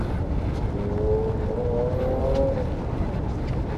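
Steady low outdoor background rumble, with a faint wavering tone from about a second in until nearly three seconds.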